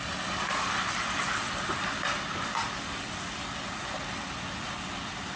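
Diced vegetables sizzling steadily in a frying pan on a portable gas stove, with three sharp clacks of the spatula during stirring, the loudest a little over one and a half seconds in.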